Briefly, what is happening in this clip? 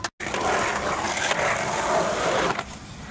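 Skateboard wheels rolling over concrete.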